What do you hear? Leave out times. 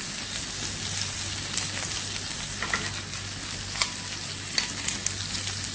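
Butter melting and sizzling in a hot nonstick frying pan.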